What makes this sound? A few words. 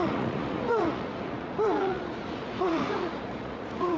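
woman's voice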